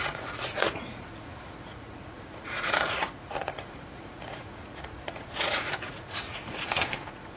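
Pages of a glossy photobook being turned by hand, a short paper swish with each turn, several turns a second or two apart.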